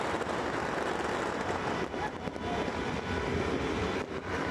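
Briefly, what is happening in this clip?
Many fireworks and firecrackers going off at once: a continuous din of crackling with many sharp bangs.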